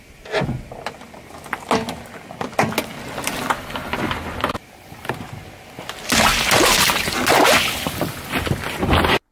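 Things being crushed under a car tyre: a string of sharp cracks and pops, then a louder stretch of crackling and splashing. The sound cuts off suddenly near the end.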